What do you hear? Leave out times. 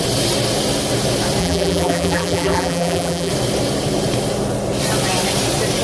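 Chuck roast sizzling loudly in hot lard in a cast-iron skillet as it is turned onto a fresh side to sear.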